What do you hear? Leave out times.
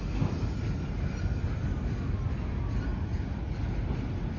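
Autorack freight cars of a manifest train rolling past: a steady rumble of steel wheels on rail.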